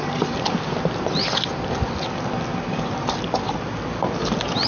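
A hand squelching and stirring wet chili-powder and fenugreek paste in a steel bowl: soft irregular wet clicks, with a couple of sharper taps late on. A bird gives a few short, high chirps.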